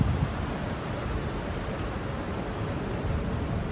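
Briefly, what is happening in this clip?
Steady rushing noise, even and without voices.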